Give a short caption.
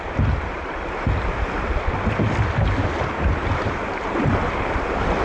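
Fast, muddy creek water rushing and splashing around a kayak's bow as it runs riffles at high water, with wind buffeting the microphone.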